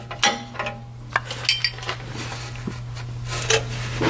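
A ball-peen hammer strikes a flare wrench once, sharply, about half a second in, tapping a seized exhaust oxygen sensor loose. This is followed by two lighter metallic clinks from the wrench about a second later.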